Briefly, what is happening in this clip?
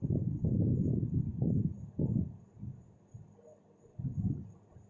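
Marker pen writing on a whiteboard.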